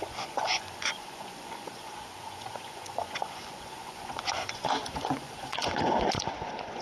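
Pool water heard underwater: scattered bubbly clicks, then, about five and a half seconds in, a loud rush of bubbles and churning water as someone plunges in overhead.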